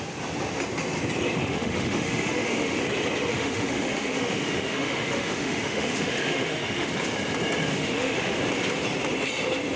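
KRL commuter electric multiple-unit train, set TM6018, passing close at speed, its wheels clattering over the rail joints, with a steady high whine from about one and a half seconds in.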